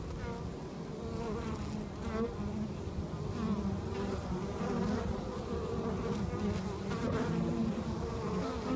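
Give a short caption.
Honeybees buzzing at a hive entrance, workers flying in and landing; a wavering hum that swells and fades as single bees pass close.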